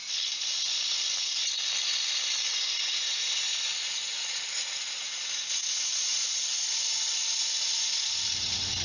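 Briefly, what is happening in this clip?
Air plasma cutter (Razorcut 45CNC on a CNC plasma table) cutting steel plate.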